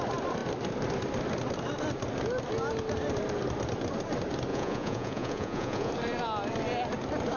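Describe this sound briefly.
Small open mini-train car running along narrow rails: a steady, loud rolling rumble and clatter of its wheels on the track.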